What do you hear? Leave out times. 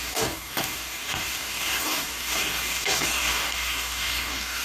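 Fried rice with chicken and vegetables sizzling in a skillet as it is stirred and turned with a wooden spatula, with a steady frying hiss and sharp, irregular knocks of the spatula against the pan.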